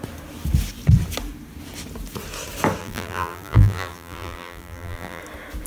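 Four knocks, the loudest about a second in and again about three and a half seconds in.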